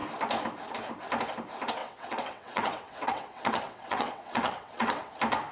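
Brake pedal pumped quickly during brake bleeding, making an even series of noisy strokes about two a second.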